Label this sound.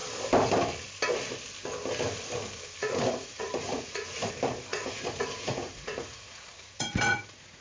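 frying food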